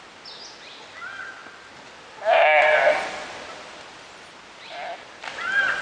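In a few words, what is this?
gaur calf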